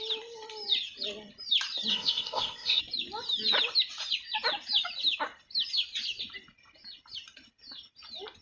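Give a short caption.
Free-ranging domestic chickens calling.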